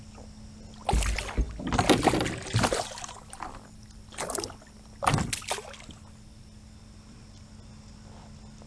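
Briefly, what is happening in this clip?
A hooked northern pike thrashing and splashing at the side of a kayak as it is fought and landed, in irregular bursts with gear knocking against the hull. A faint steady hum runs underneath.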